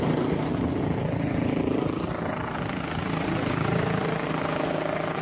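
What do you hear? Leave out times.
Helicopter flying low overhead, its rotor and engine giving a loud, steady drone.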